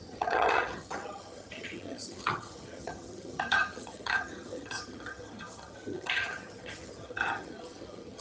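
A few faint, scattered clinks and knocks in a quiet room, about six in all, the loudest about half a second in.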